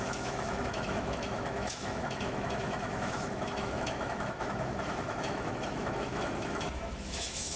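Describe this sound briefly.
Spoon-making factory machinery running steadily, with a hissing noise that swells several times.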